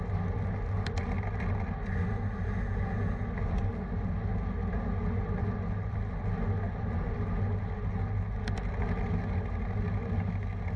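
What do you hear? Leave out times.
Steady wind rush and road noise from a camera mounted on a road bike at racing speed, with a few sharp clicks from the bike.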